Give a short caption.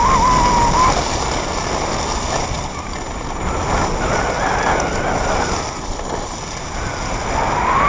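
Wind rushing over the microphone during a downhill run on a groomed piste, with the hiss and scrape of sliding over the hard-packed snow. A thin wavering whistle drifts slowly in pitch on and off throughout.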